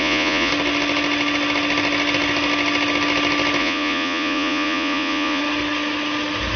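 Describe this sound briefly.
Electric stand mixer's beaters running steadily in a plastic bowl, whisking eggs and sugar while oil is poured in a little at a time.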